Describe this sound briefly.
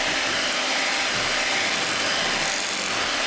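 Electric hand mixer running steadily, its beaters working thick chocolate cheesecake batter in a glass bowl.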